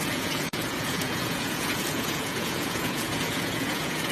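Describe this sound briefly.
Paper drinking straw counting and packing machine running with a steady mechanical noise.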